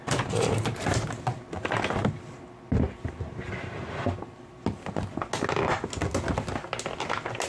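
Clear plastic packaging crinkling and clicking as it is handled and pulled off a figure, with a sharp knock about three seconds in and another near six seconds.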